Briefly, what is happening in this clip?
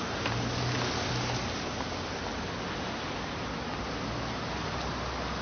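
Busy city street traffic: a steady rumble of car and bus engines, swelling as vehicles pass.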